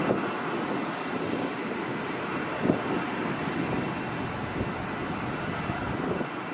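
Steady distant roar of jet airliners at the airport, with a faint steady high whine on top.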